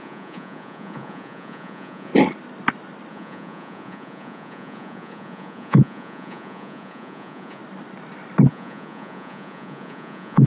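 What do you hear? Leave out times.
Computer mouse clicking to the next photo.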